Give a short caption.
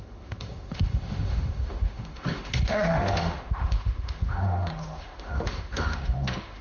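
Two Airedale terriers, an adult and a puppy, play-fighting.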